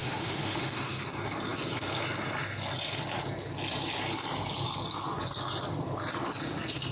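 Pickling brine poured slowly from a glass pitcher into a glass jar packed with green peppers: a faint trickle of liquid.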